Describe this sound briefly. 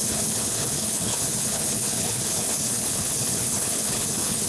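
Vacuum brake bleeder running with a steady hiss, drawing old brake fluid out through the open rear caliper bleeder nipple.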